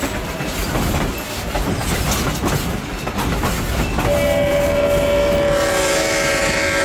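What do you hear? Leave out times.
Open-air railroad passenger coach rolling along the track, with a steady rumble and clickety-clack of the wheels.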